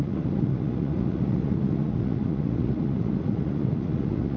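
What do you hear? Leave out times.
Steady cabin noise inside a Boeing 737-800 in flight: a constant low drone of its CFM56 turbofan engines and the airflow over the fuselage.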